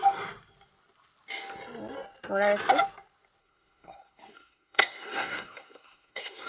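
A metal ladle stirring and scraping rice and vegetables frying in oil in a pressure cooker pot, in several separate strokes, over a faint steady sizzle.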